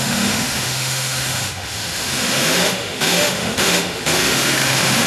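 Demolition derby trucks' engines revving hard, the pitch climbing and then breaking into loud bursts of full-throttle exhaust noise in the second half.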